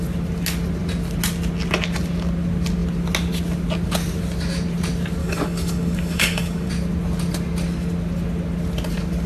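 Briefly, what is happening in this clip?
Scattered sharp clicks and taps, a handful louder than the rest, over a steady low hum.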